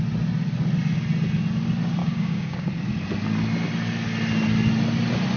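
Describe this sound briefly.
Off-road vehicle engines, a Ford pickup and a lifted Jeep Wrangler, running at low revs as they crawl over a steep, rocky dirt trail.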